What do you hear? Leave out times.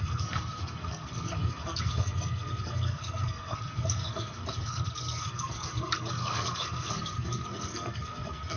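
Close-miked eating by hand: chewing and mouth sounds with scattered short, sharp clicks, over a steady low hum with a faint high whine.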